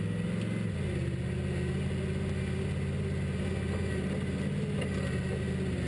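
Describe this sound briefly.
Off-road buggy's engine running under load, heard from the driver's seat. Its pitch rises and falls repeatedly as the throttle is worked.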